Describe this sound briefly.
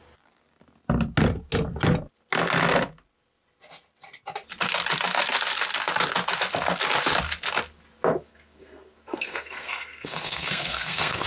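A stream of water pouring into a plastic tub over rusty rifle parts soaking in a soda solution. Separate sharp clicks and knocks come before and after it.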